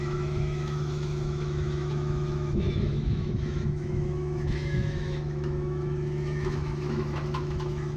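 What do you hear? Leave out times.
Kubota U55 mini excavator running with an MTL XC5 brush cutter head spinning, a steady mechanical hum.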